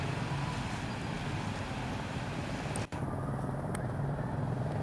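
Steady low hum of a running motor vehicle engine mixed with an even background noise, with a momentary dropout about three seconds in.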